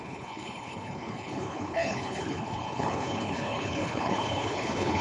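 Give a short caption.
ChS4T electric locomotive and its passenger coaches rolling past close by, the rumble of wheels on rails growing louder as the train draws level.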